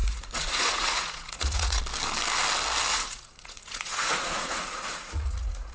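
Card packaging crumpled and rustled by hand in long noisy stretches, with dull bumps of handling underneath.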